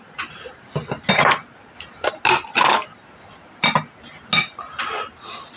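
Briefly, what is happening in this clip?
Small metal clock parts and hand tools clinking and knocking as they are handled at the bench: several sharp, irregular clinks and clatters with short quiet gaps between them.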